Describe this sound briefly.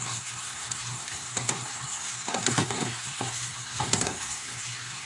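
Tuna chunks simmering in coconut milk in a nonstick pan with a steady hiss, while a wooden spatula stirs and scrapes, tapping against the pan with scattered sharp clicks.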